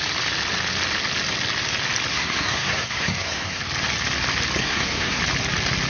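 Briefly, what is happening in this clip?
Whole chickens deep-frying in a wide steel wok of hot oil: a steady sizzling and bubbling hiss.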